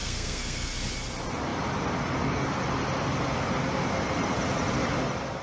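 Airbus A400M's Europrop TP400 turboprop engines running as the aircraft taxis: a steady rushing, hissing engine and propeller noise with a low hum underneath. The sound shifts about one and a half seconds in and drops a little near the end.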